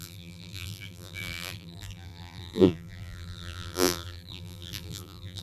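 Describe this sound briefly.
Close-up eating sounds of people eating curry with their hands: chewing, lip smacks and sharp clicks.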